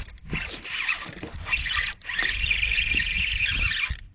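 Spinning reel's drag squealing as a hooked fish pulls line off: a steady, high buzz starts about halfway through and cuts off suddenly near the end.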